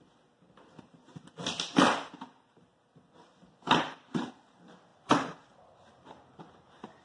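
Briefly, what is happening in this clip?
Cardboard shipping box being opened: packing tape slit with a hand tool and the flaps pulled apart, in about five short, sharp rips and scrapes.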